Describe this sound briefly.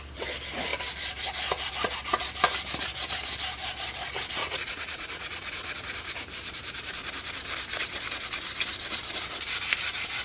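400-grit sandpaper rubbed by hand over a bare walnut rifle stock in quick, even back-and-forth strokes: the final light sanding of the wood before it is oiled.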